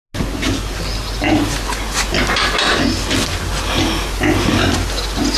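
Two-month-old piglets grunting in a string of short, irregular calls, over a steady low rumble.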